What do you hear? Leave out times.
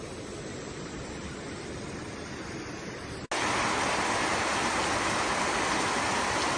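Steady rush of surf and floodwater washing over a seawall and promenade.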